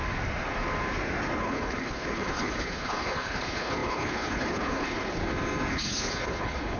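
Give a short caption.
Boeing 777's jet engines at full takeoff power: a loud, deep rumble as the airliner rotates and climbs away, easing slightly as it goes.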